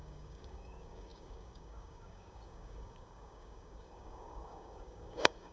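A golf club strikes a ball once, a single sharp crack about five seconds in, for a layup shot down the fairway. Faint bird chirps and a low rumble of wind sit beneath it.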